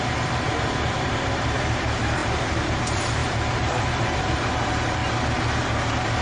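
Oshkosh Striker crash tender's large diesel engine running with a steady low rumble as the truck rolls slowly forward.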